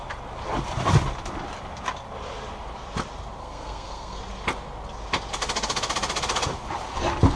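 Airsoft guns firing on the field: scattered single shots, then a rapid automatic burst lasting about a second and a half, then louder shots near the end.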